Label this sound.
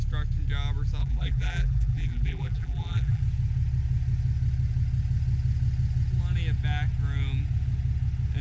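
diesel engine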